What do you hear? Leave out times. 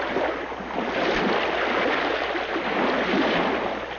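Gentle sea waves washing, a soft hiss of water that swells and fades several times.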